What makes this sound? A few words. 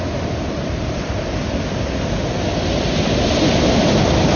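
ocean waves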